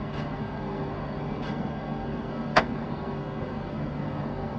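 Steady hum of the International Space Station's cabin ventilation and life-support fans: an even rushing noise with a low drone and a higher steady tone. A single sharp click sounds just past halfway through.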